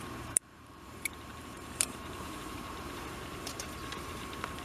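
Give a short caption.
Scattered small clicks and ticks of an object being handled, over a steady hiss and a faint steady high whine.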